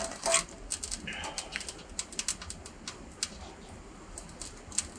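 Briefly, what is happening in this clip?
Wood fire crackling with irregular sharp snaps and pops in a small steel wood-burning stove.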